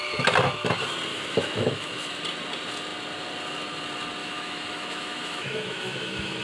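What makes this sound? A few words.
blower fan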